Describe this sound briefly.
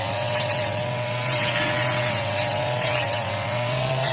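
Backpack brush cutter's small two-stroke engine running at high speed, its pitch dipping and recovering over and over as the blade bites into thick grass and saplings, with the swish of cut vegetation.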